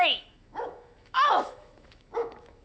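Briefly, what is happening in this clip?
A dog barking a few times off and on, each bark short and falling in pitch.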